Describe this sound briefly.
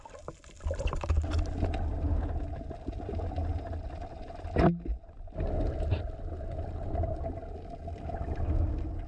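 Water noise picked up by an underwater camera.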